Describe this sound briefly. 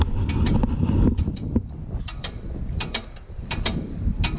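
Pressure-washer hose and rig being handled.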